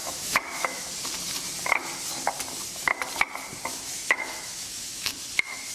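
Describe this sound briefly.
Stone pestle pounding and grinding garlic and coarse salt in a stone mortar (Indonesian ulekan and cobek).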